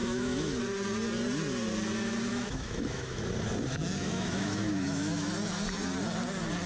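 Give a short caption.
Dirt bike engine heard from on board, revving up and down through the gears as the bike is ridden hard.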